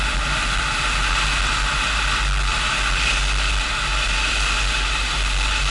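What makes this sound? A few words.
vehicle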